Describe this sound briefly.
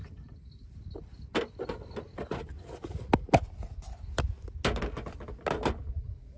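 Small clicks, taps and rustles of fishing tackle being handled as a leader is clipped onto a feeder rig.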